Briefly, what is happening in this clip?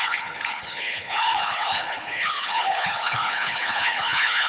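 Basketball court sounds during half-court play: many short, high-pitched sneaker squeaks on the hardwood floor, with a basketball bouncing.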